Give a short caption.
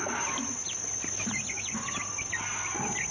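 Village chickens (ayam kampung) clucking and calling, with many short, high, falling peeps throughout.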